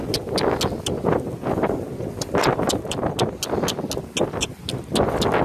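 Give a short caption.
Wind rumbling on the phone microphone.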